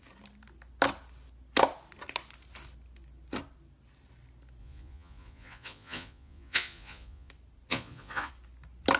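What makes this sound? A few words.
slime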